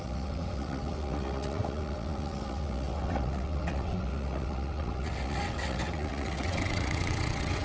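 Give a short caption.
Doosan 140W wheeled excavator's diesel engine running steadily as it digs and loads soil.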